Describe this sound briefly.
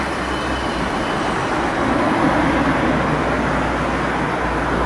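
Road traffic on a city street: vehicles pass one after another, the noise swelling and fading as each goes by.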